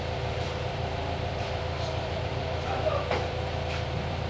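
A steady low mechanical hum with a faint steady whine over it, and a light knock about three seconds in.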